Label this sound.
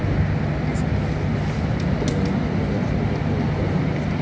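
ambient noise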